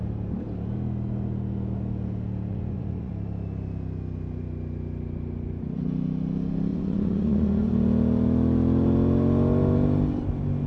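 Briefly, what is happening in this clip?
Aprilia Tuono 660's parallel-twin engine heard from on board while riding, with wind noise.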